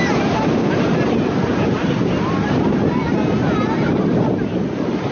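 Wind buffeting the microphone over rushing river water, a steady noise throughout, with faint distant voices calling now and then.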